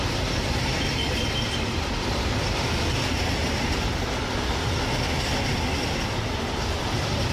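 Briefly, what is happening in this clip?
Freight train passing close by, hauled by an electric locomotive.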